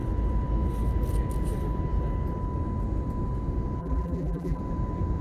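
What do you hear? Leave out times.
Airliner cabin noise: a steady low rumble with a steady whine over it.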